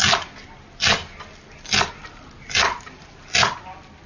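Knife chopping fresh coriander on a wooden cutting board: five even chops, a little under one a second.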